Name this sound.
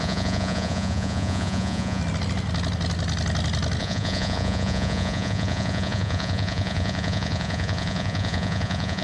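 motorcycle engine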